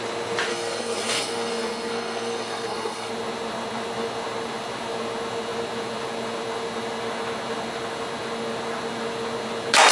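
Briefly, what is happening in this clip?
Clinks and knocks as a metal-tabbed lithium iron phosphate cell is handled and set back in place.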